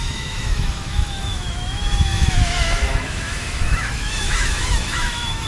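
Toy RC helicopter's motor and rotor whine, its pitch wavering with throttle, dipping a little past halfway and climbing back. Under it, wind rumbles on the microphone.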